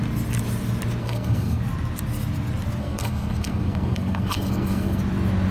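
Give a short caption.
Sharp little plastic clicks and taps from a JisuLife handheld fan being handled and its head folded on its hinge, about eight scattered clicks, over a faint steady low hum.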